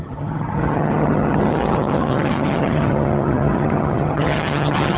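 Aircraft engine noise: a steady rushing that swells in over the first second, with two sharp cracks about half a second apart near the end.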